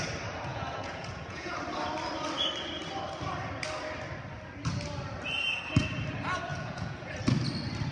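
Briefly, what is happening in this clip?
Indoor volleyball play in a large echoing gym: players calling out, sharp slaps of hands hitting the ball and the ball striking the floor, and short high-pitched sneaker squeaks on the hardwood court.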